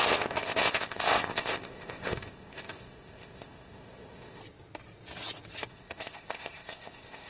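Foil wrapper of an Upper Deck MVP hockey card pack being torn open and crinkled for about two seconds, followed by a single soft knock. Later come faint rustles and ticks of the cards being handled.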